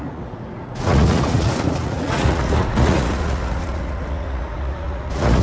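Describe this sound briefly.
Volvo truck crash-test impact.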